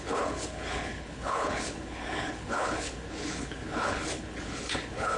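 A woman's short, breathy exertion sounds, five in a row about a second and a quarter apart, one with each hip raise of a side plank.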